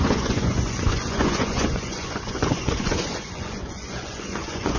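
Mountain bike descending a dirt trail at speed: wind rushing over the camera microphone, tyres rolling on dirt, and the bike clattering with scattered short knocks over bumps.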